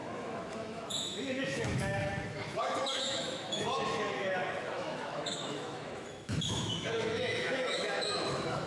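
Players' and spectators' voices echoing in a school gymnasium, with a basketball bouncing on the hardwood floor. A few short high-pitched chirps cut through in the first half.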